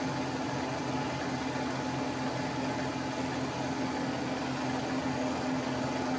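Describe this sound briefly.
Milling machine taking a cut across the top of a metal block in a vise: steady spindle and cutter noise with a low hum.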